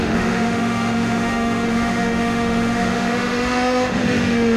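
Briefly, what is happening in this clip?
Volvo 850 BTCC race car's naturally aspirated 2-litre five-cylinder engine, loud on track.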